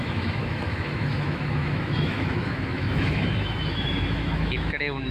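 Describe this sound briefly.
Steady engine and road rumble of a moving vehicle, heard from inside the cabin.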